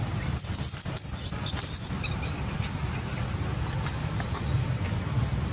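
Newborn long-tailed macaque giving three short, shrill screeches in quick succession within the first two seconds as an adult female pulls at it, over a steady low rumble of wind on the microphone.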